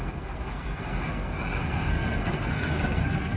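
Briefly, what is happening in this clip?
Street traffic: a vehicle's rumble grows steadily louder as it approaches.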